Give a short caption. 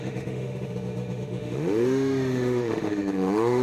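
Snowmobile engine running under throttle, its pitch rising and falling over and over as the rider works the throttle.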